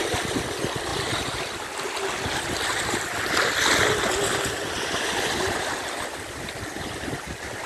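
Small sea waves washing against low rocks along the shore, with a swell of surf about three and a half seconds in, and wind buffeting the microphone.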